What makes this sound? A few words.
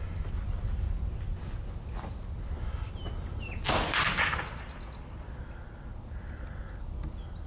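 rifle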